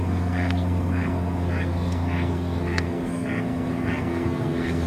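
A duck quacking over and over, short calls coming at an even pace about every half second until about four seconds in, over a steady low hum.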